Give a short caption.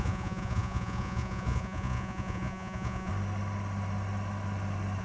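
Tractor diesel engine pulling hard under heavy load in four-wheel drive low gear, straining to haul an overloaded trolley up a steep slope.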